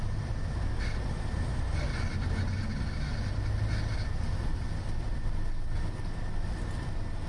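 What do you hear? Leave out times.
Cabin sound of a Scania K310 coach on the move.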